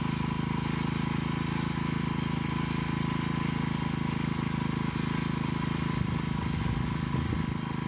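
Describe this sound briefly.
Small motorcycle engine idling steadily, its note holding even without revving.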